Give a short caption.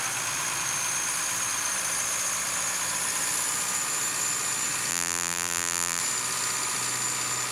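Tractor diesel engines running steadily under load while hauling a loaded silage trailer.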